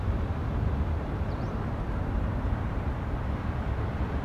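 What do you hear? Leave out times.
Steady low rumble of a small utility vehicle's engine working across a grass pitch.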